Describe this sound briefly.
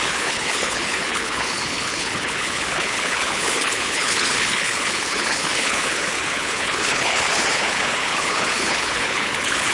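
Steady, even rushing noise of water, starting abruptly and holding at one level throughout.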